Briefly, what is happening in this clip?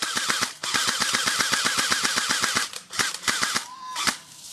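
Airsoft guns firing in rapid bursts of clicks.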